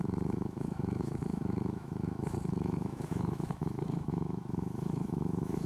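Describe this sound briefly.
Orange-and-white cat purring close up: a steady, continuous pulsing rumble.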